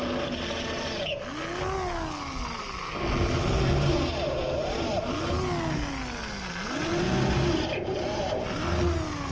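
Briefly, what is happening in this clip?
A motor running hard over a rough grinding noise.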